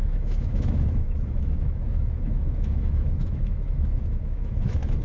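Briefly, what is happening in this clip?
Scania S500 truck's diesel engine running as the rig rolls slowly over rough concrete, heard from inside the cab as a steady low rumble with scattered light knocks and rattles.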